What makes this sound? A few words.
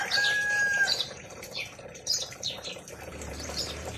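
water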